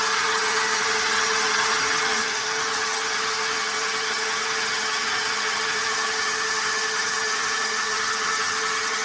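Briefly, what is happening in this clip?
Stepcraft 840 CNC router engraving a wooden board: the router spindle runs with a steady whine and a cutting hiss. Occasional rising and falling tones sound as the head moves from one stroke to the next.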